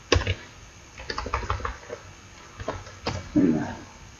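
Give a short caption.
Computer keyboard typing: scattered keystrokes and a few sharper key clicks.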